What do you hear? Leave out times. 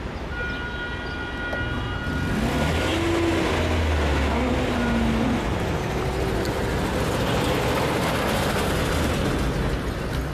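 Motor vehicles on a road.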